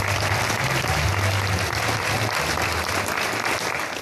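A seated audience applauding, the clapping thinning out toward the end.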